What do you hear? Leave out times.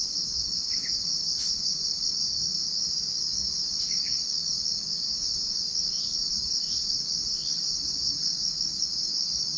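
Steady high-pitched drone of insects, crickets or cicadas.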